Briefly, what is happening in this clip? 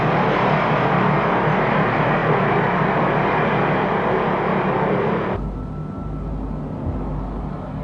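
Diesel trains passing at speed: a loud, steady rush of engine and wheel noise.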